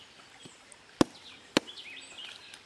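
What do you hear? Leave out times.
A large knife chopping into the husk of a green coconut.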